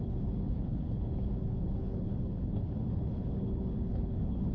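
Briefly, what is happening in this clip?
Steady engine and road noise of an 18-wheeler cruising at highway speed, heard from inside the cab.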